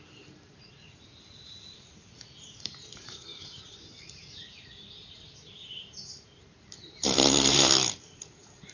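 Cockchafer beating its wings in one loud buzz lasting about a second, about seven seconds in, without taking off. Faint bird chirps in the background.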